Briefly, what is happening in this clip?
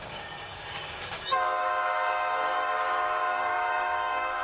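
Diesel freight locomotive air horn on a lead EMD SD40-2, heard from behind the departing train, sounding four blasts with the third shorter, in the pattern blown for a road crossing. A low rumble of the train rolling on the rails sits under the horn.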